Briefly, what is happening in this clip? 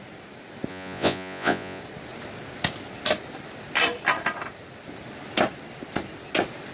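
A machete knocking into bamboo poles to split them into strips: irregular sharp cracks and knocks, a few drawn out into short crackling splits as the bamboo gives along its grain.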